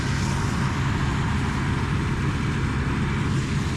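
Massey Ferguson 86 combine harvester running at a steady pace: a constant low engine drone under an even rush of threshing and fan noise.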